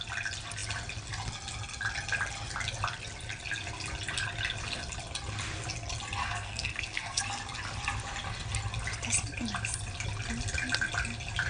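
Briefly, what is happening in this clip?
Bath water dripping and trickling in small splashes over a steady low rumble.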